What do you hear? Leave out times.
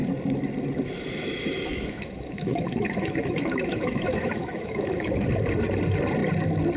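Underwater sound of scuba diving heard through a dive camera's housing.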